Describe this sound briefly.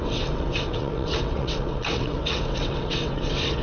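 Metal spoon scraping and clicking against a frying pan while stirring semolina roasting in ghee, over a steady low hum.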